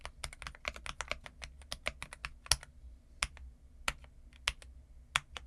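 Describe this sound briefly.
Typing on a Zuoya GMK81 mechanical keyboard with Gateron Milky Yellow Pro linear switches and PBT dye-sub keycaps.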